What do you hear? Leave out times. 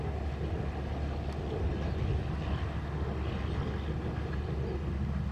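Diesel-hauled passenger train of LHB coaches rolling past, its wheels clattering on the rails over a steady low drone.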